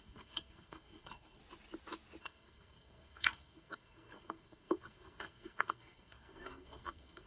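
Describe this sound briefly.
Close-miked chewing of soft food: wet mouth sounds with frequent sharp lip smacks and tongue clicks, irregularly spaced.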